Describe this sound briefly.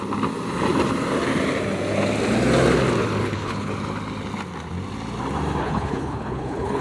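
A Jeep's engine running under load as it climbs a steep, wet mud hill.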